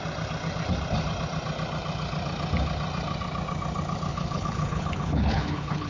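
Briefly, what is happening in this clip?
JCB 3DX backhoe loader's diesel engine running steadily while the machine carries a concrete culvert pipe on its front loader.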